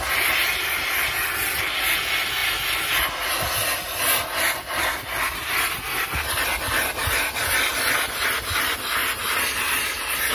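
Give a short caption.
A carpet-cleaning machine's nozzle on a hose, worked back and forth over dirty car floor carpet: a steady rushing hiss with irregular scrubbing strokes.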